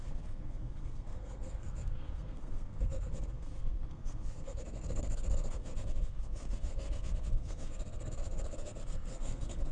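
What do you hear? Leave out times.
Graphite pencil scratching and rubbing on drawing paper in quick, irregular sketching and shading strokes.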